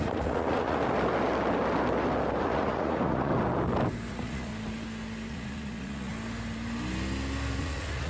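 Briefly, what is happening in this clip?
Yamaha snowmobile engine running while climbing a snow slope, heard from the rider's seat.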